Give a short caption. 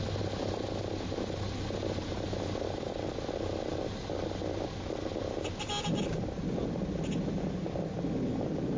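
Grumman AA-5A Cheetah's four-cylinder Lycoming O-320 engine and propeller at full power during the takeoff roll, a steady loud drone heard from inside the cockpit.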